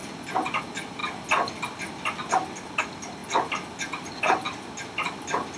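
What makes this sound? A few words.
clockwork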